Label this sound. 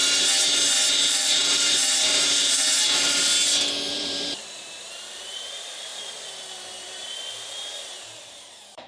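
power saw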